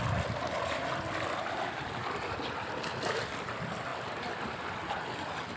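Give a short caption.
Pool water sloshing and splashing as a small child wades through it, over a steady rush of water bubbling up from a jet in the pool.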